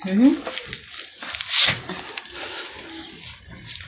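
A short questioning "hmm" from a voice, rising in pitch, then a brief loud rushing burst a little under two seconds in, followed by faint small clicks.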